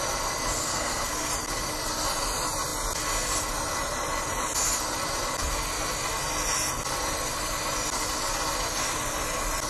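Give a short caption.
Electric bench grinder running steadily, with a small steel sewing-machine presser foot held against its wheel to grind and smooth the metal. It is an even, continuous grinding noise.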